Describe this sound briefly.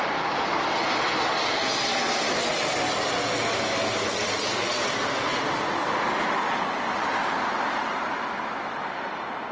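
Antonov An-140 twin turboprop running at high power, a steady propeller drone whose pitch drifts slowly lower.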